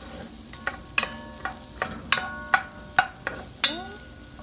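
Celery and onion sizzling in melted butter in a cast-iron Dutch oven while a wooden spatula stirs them. The spatula knocks against the pot repeatedly, and each sharp knock leaves the pot ringing briefly.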